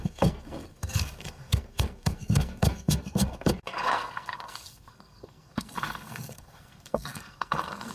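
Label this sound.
knife chopping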